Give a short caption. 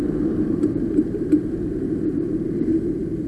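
Street go-kart's small engine running steadily under way, a low rumble mixed with road noise.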